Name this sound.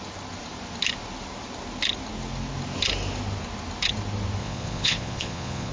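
clock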